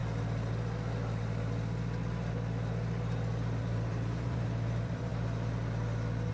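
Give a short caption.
Small farm vehicle's engine running steadily at an even speed while driving, with a constant low hum and no change in pitch.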